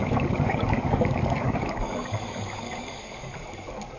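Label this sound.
scuba bubbles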